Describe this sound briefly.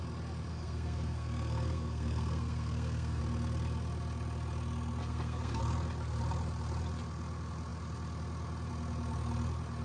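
JCB 3DX backhoe loader's diesel engine running steadily, heard from inside the operator's cab as the backhoe works.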